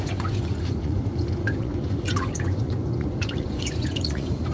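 Water dripping and splashing in small irregular drops as a wet fishing net and a tangled fish are handled over the side of a boat, with a low steady hum underneath.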